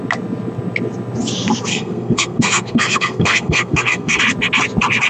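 Permanent marker writing: a faint, quick run of short strokes, starting about a second in.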